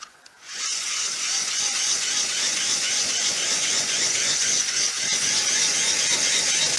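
Handheld fire-blower stoking tool blowing air into the embers of a fire pit, starting about half a second in: a steady airy whirr with a slightly wavering whine, used in place of blowing on the fire by mouth.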